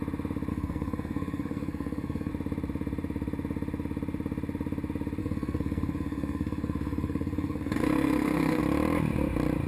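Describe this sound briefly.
Honda Tornado trail bike's single-cylinder four-stroke engine idling steadily while stopped.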